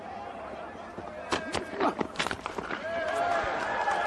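A handful of sharp knocks about halfway through, among them a cricket bat striking the ball, over a low hum of crowd noise and faint distant voices.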